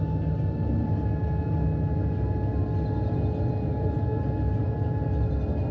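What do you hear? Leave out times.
Small amusement-park ride jeep driving along its track: a steady motor whine held at one pitch over a constant low rumble from the running gear.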